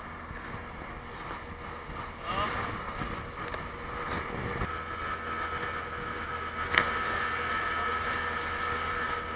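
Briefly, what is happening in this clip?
Speedboat engine running at speed with a steady whine, over rushing water and wind.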